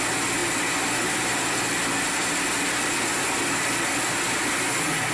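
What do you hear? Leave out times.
Vitamix Drink Machine Advance blender running at full speed, blending a thick green drink in its jar.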